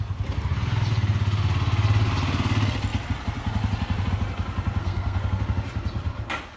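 A small engine, like a motorbike's, running with a rapid low pulsing that grows louder toward the middle, then cuts off suddenly about six and a half seconds in.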